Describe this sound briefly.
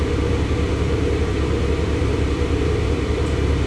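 LiAZ-6213.65 articulated city bus's diesel engine idling while the bus stands still, heard from inside the passenger cabin as a steady low rumble.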